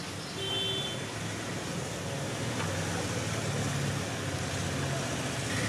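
Steady background din like street traffic, with a brief high beep about half a second in and a thin, steady whine starting near the end.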